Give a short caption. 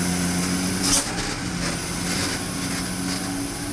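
Mitsubishi Fuso truck's diesel engine running at low revs under a heavy load as it creeps down a steep descent, its note wavering slightly.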